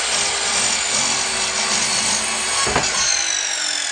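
Electric compound mitre saw cutting through a thick, old wooden plank: steady blade-in-wood noise over the motor's high whine, with a knock about three seconds in, after which the whine falls in pitch.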